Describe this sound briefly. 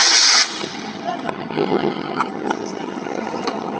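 Quest Antari model rocket lifting off on an A8-3 black-powder motor.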